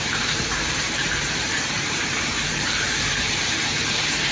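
Meat sizzling steadily on a tabletop charcoal grill pan.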